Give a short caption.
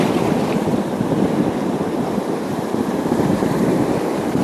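Steady wind buffeting the microphone over the wash of sea waves breaking on the shore.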